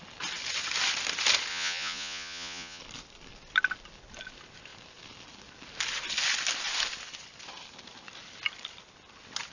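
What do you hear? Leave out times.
Dry twigs and tinder crackling and rustling as a small fire is lit and fed.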